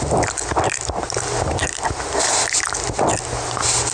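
Unintelligible whispering close into a microphone: breathy, wordless hiss broken by many short, wet mouth clicks and lip smacks.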